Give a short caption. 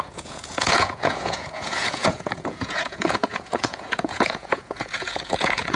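A Hot Wheels die-cast car's plastic blister pack being torn open from its cardboard card by hand: irregular crinkling and crackling of the plastic.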